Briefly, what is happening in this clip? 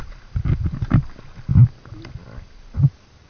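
River water sloshing and slapping against an inflatable river tube right by the camera, in irregular low thumps and splashes.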